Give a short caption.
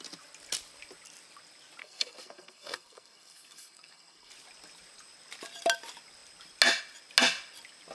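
Bamboo knocking on bamboo.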